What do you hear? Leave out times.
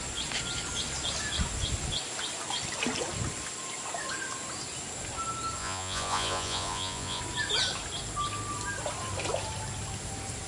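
Birds calling, with repeated short chirp trains and whistled notes, over a steady high-pitched tone and water trickling. A few splashes of someone wading through shallow water.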